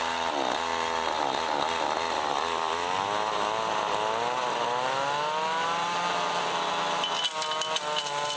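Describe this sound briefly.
A two-stroke chainsaw engine drives a portable ore sample mill that is grinding rock. The engine runs at high revs, its pitch climbing and sagging again and again.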